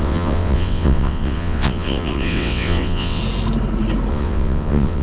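Boat engine running steadily, with fishing reels ratcheting in four short, high-pitched bursts.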